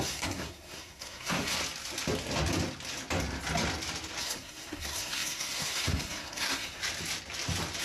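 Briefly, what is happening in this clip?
Handling noise from a wall-mounted network wiring panel as a network switch and its cables are worked loose and pulled out.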